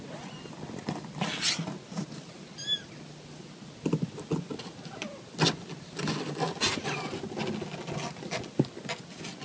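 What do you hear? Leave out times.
Kittens and their mother cat shuffling and scratching in a cardboard box: irregular light scratches, taps and claw clicks on cardboard.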